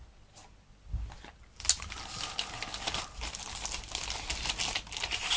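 Clear plastic bag crinkling and rustling as hands handle it and the cardboard piece inside is slid out. It starts about two seconds in, after a nearly quiet start, and goes on as dense crackling to the end.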